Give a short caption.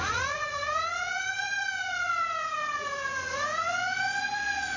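Ambulance siren wailing up and down in sweeps.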